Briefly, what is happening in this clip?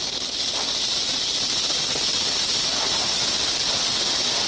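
Western diamondback rattlesnakes rattling.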